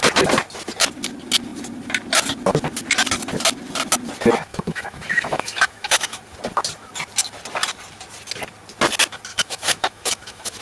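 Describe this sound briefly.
Handling noise from patching a bass effects pedalboard: patch-cable plugs clicking into pedal jacks, with cables, plugs and pedals knocking and rattling in an irregular run of short clicks and knocks.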